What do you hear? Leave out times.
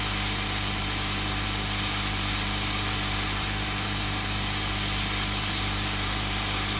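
Hot air rework station blowing steadily over a laptop motherboard to desolder a shorted integrated MOSFET: an even airy hiss over a steady low hum.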